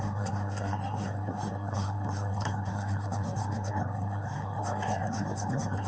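Rubber eraser rubbing on paper, erasing pencil lines.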